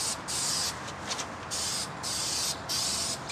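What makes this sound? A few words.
spray paint can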